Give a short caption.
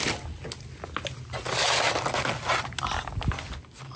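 Shrink-wrapped crayon and coloring packs crinkling and rustling as they are handled.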